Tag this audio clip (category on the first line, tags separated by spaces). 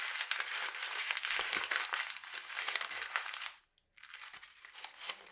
Sound effects > Objects / House appliances
paper foley original texture crumple